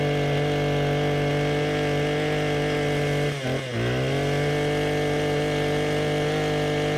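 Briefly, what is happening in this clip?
Small two-stroke brush cutter engine running at high throttle.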